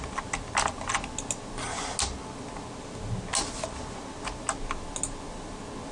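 Irregular clicks and taps from a computer keyboard and mouse, over a steady hiss. Two of the clicks, about a second apart near the middle, are louder.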